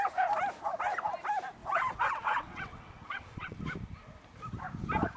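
A dog barking in a quick, excited string of high yaps, about three a second, the barks growing fainter and sparser about halfway through.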